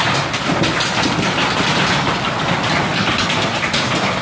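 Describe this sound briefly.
Hailstorm with heavy rain: hailstones and rain pelting down, a loud, steady, dense clatter of countless small impacts.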